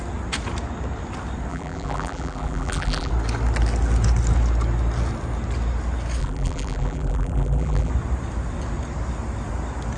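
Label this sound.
loader engine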